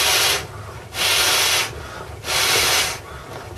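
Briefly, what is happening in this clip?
A swim-ring tube being blown up by mouth.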